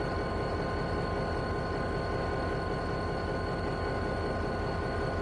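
EMD SD40-2 diesel-electric locomotive idling up close: its turbocharged two-stroke V16 diesel runs with a steady, evenly pulsing low rumble and a constant high whine over it.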